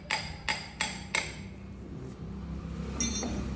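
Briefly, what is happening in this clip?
Hammer striking a steel rod driven into the outlet hole at the base of a wood-press (chekku) oil mill.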